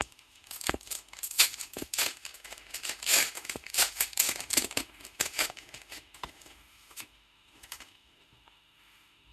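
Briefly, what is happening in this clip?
A Pokémon card booster pack's foil wrapper being torn open and crinkled by hand.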